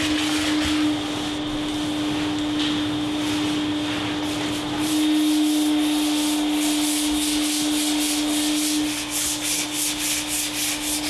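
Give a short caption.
A stiff brush scrubbing a dirty floor in quick back-and-forth strokes.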